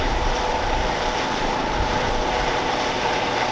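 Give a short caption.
Airbus H135 P3 helicopter lifting off and climbing overhead, its twin Pratt & Whitney PW206B3 turboshaft engines and rotors at take-off power: a steady turbine whine with two held tones over a constant rushing noise, with a gusty low rumble underneath.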